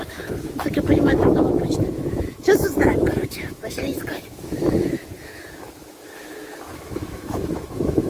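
Wind buffeting a phone's microphone in gusts, easing for a moment about five and a half seconds in and then picking up again, with indistinct voices under it.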